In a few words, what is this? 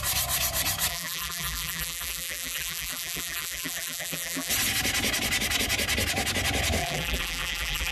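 sandpaper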